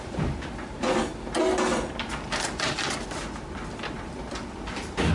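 A few separate knocks and clunks, about four spread over several seconds, as of objects being handled on a workbench, with quiet room tone between them.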